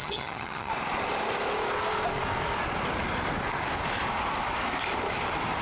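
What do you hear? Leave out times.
Loud, steady motorcycle riding noise in traffic: wind on the microphone over the engine and the surrounding vehicles.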